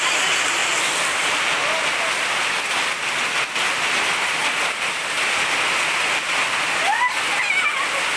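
Steady rain falling and splattering, an even hiss throughout. A woman laughs briefly about six and a half seconds in.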